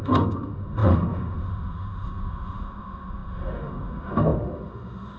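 A new thresher drive belt on an Oliver 7300 combine being levered onto its pulley by turning the drive with a bar: a few short creaking strains, then a sharp snap near the end. The snap is taken for the belt jumping onto the pulley, though it could be the belt tearing.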